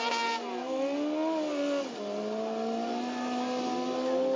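Several sport motorcycle engines running at once: one holds a steady idle while others rev up and down, with a sharp rev right at the start.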